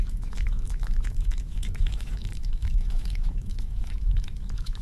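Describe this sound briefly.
Domestic cat eating close to the microphone: a steady run of small wet chewing and lapping clicks.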